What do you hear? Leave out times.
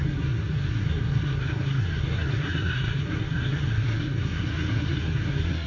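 1988 Ducati Paso 750's 748 cc air-cooled V-twin running at low road speed, heard from the rider's helmet.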